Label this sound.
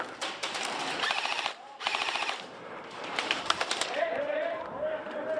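airsoft gun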